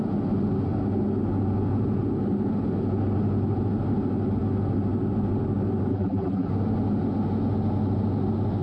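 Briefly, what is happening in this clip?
Steady drone of a Diamond DA40's piston engine and propeller heard from inside the cockpit in flight.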